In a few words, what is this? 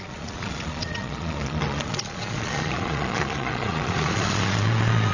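vehicle engine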